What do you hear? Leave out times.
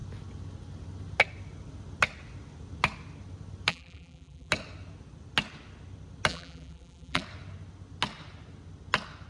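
Hammer driving felling wedges into the cut of a poplar being felled.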